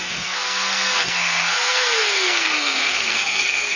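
Small angle grinder's motor whirring faintly at speed, then winding down with a falling whine after it is switched off.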